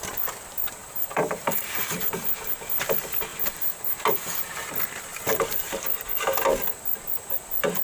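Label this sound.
insects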